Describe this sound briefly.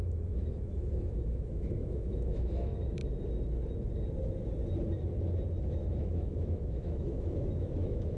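Vintage electric tram with a trailer car rolling slowly over depot tracks and points, under a steady low rumble.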